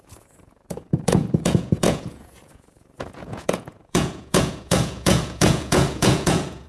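Hammer driving a wire staple: a few taps about half a second in, then after a short pause a steady run of about nine blows, roughly three a second.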